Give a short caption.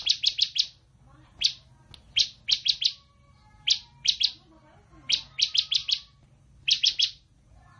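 Bar-winged prinia (ciblek) singing.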